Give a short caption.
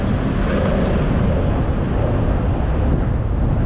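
Road and traffic noise from driving along city streets: a steady rush.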